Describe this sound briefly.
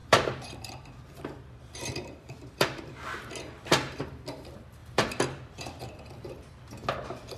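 Irregular small metallic clicks and clinks of steel tools and parts as the valve retaining clips are worked off a BMW R1200GS cylinder head's valve stems with a valve spring compressor.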